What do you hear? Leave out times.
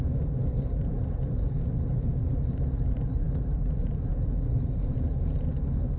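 Wind rumbling over a bike-mounted action camera's microphone while riding a road bike along a paved lane.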